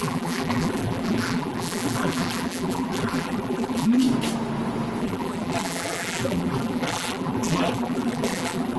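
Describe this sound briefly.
Close-up eating sounds: a man chewing and smacking his lips over fish sticks, in scattered short bursts.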